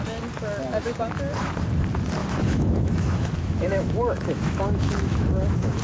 FWS Agent Alan Anderson explains the explosion which created this 50 foot crater in this landscape of munitions bunkers at the former Savanna Army Depot, which is slowly being decontaminated and turned into a wildlife refuge. University of Iowa graduate art students ans Sarah Kanouse in attendance with yours truly.